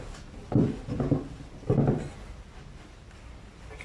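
A pipe clamp being handled: three short knocks of its cast jaws on the steel pipe and the wooden block, about a second in, a little later, and at two seconds.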